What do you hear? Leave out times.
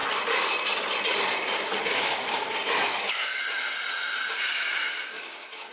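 Loud, steady hiss of a spray from a hand-held hose wand.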